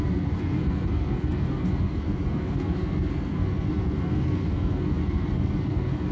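Steady rushing noise on an aircraft's flight deck on final approach: airflow and engine noise heard inside the cockpit, with a faint steady high tone.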